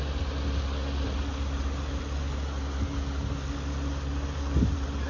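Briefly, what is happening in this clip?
A vehicle engine idling steadily with a low, even hum.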